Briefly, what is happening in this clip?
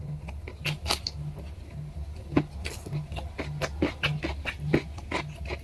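Close eating sounds of rice and curry eaten by hand: chewing, mouth smacks and fingers mixing food on a plate, heard as many small irregular clicks.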